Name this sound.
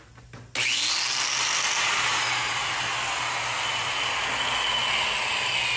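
angle grinder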